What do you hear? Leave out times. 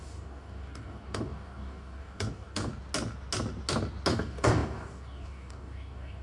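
Hammer driving nails into wooden fence boards.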